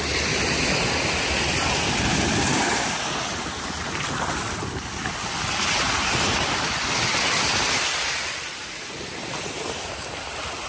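Sea waves washing onto a beach, the surf noise swelling and ebbing every few seconds, with wind buffeting the microphone.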